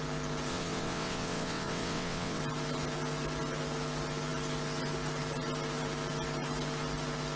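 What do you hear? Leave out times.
Steady electrical hum, a mains buzz in the audio line, unchanging throughout with faint hiss beneath it.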